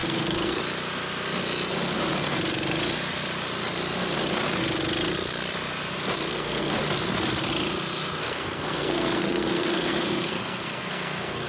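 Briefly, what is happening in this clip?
Toro 621 QZR single-stage snow blower running steadily, its small four-stroke engine working under load as the auger paddles churn and throw snow.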